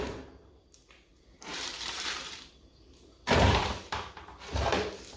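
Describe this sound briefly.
Handling of whole fish: about five knocks and thuds.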